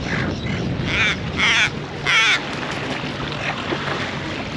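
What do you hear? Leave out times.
A flock of silver gulls squawking.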